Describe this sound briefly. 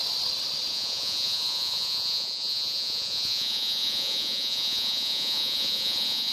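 Handheld electric stone cutter cutting a black granite slab: a loud, steady, high-pitched screech.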